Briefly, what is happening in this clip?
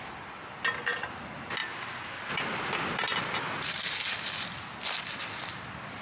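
Sharp little clicks and squelches of a small knife cutting open rosehips.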